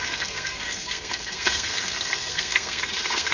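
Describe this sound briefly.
Raw lamb pieces going into hot mustard oil in a pressure cooker pot and sizzling.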